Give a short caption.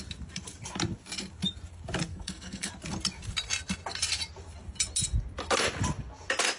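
Farrier's shoe pullers prying a horseshoe off a horse's hoof: irregular metallic clicks, clinks and scrapes as the nails are levered out, with a few duller thumps.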